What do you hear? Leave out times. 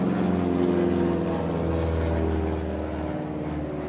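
Steady drone of a propeller airplane engine.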